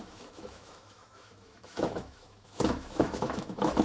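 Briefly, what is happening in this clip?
A cardboard shipping box wrapped in packing tape and plastic film being handled and turned over: rustling, crinkling and scraping in several short spells with quiet gaps between.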